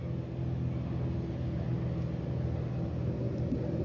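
A steady low rumbling drone with several held low tones and a few faint clicks near the end.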